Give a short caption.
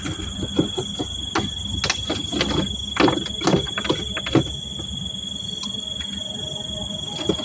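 Irregular clicks and knocks of a clear plastic jar being tipped and shaken over the ground to let a monitor lizard out, over a steady high cricket trill.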